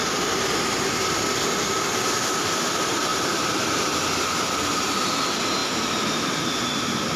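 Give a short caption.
Airbus A330 turbine noise close by on the apron: a steady rush with a high whine and a few steady tones.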